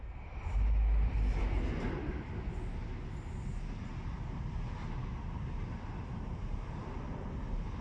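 Electric intercity train passing on the line close by, "buzzing past": a loud, steady, deep noise that swells about half a second in and keeps up as the carriages go by.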